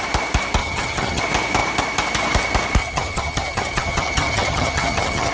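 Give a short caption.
High-speed paper bag making machine running.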